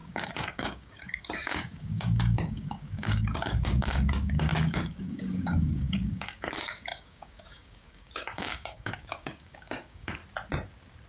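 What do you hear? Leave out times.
A cat chewing and crunching treats close up: a busy, irregular run of crunchy bites and mouth clicks.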